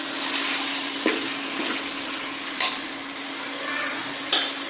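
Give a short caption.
Oil sizzling in a steel pot as boiled ambadi (gongura) leaves fry with ginger-garlic paste, while a metal spoon scrapes and clicks against the pot and strainer.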